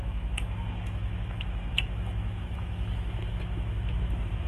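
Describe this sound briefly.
Close-up eating sounds of fried fish being picked apart by hand and chewed: soft mouth sounds and a few small clicks.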